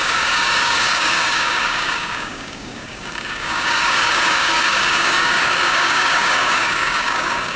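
Ocean drum tilted so the beads inside roll across the drumhead, a soft wave-like rush. It fades away about two and a half seconds in and swells again a second later.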